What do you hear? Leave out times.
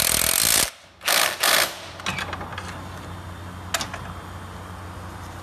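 Impact wrench tightening the 17 mm bolt on a car's side engine mount. It runs in two short spurts.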